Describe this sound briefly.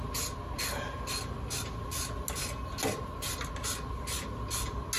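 Hand tool working on the exposed drum-brake shoes and springs of a 1960 Chevrolet El Camino, metal on metal.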